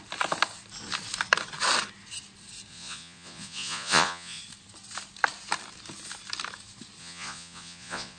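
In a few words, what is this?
dirt crumbling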